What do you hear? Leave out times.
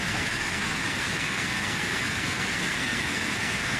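Steady, even rush of flowing water from a rocky mountain stream.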